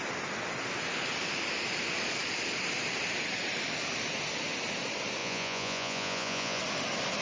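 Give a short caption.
Steady rushing of floodwater pouring over a lake's spillway.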